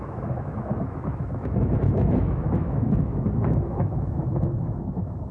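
Thunderstorm sound: a steady low rumble of thunder with rain and scattered crackles, starting suddenly.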